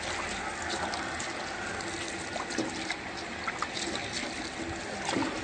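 Tap water running in a steady stream into a stainless-steel basin, splashing over blanched banana leaves as they are cooled and rinsed by hand, with a few small splashes along the way.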